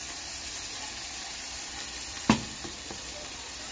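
Red tomato salsa sizzling in a hot pan of sautéed nopales and onion as it is stirred in, with one sharp knock about two and a half seconds in.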